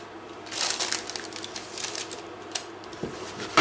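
Fingers pressing and dimpling raw pizza dough in a tin set on baking paper, giving a quick irregular run of soft crackles and rustles. A louder brief sound follows near the end.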